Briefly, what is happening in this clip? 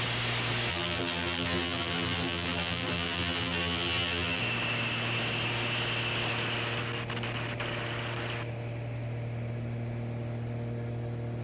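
Extra 300 aerobatic plane's six-cylinder Lycoming engine and propeller running at high power under loud wind rush in the cockpit during a high-G turn.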